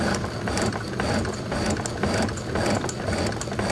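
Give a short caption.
South Bend metal shaper running, its ram stroking back and forth as the tool takes a roughing cut on an aluminum casting, a steady machine clatter with a regular beat of strokes.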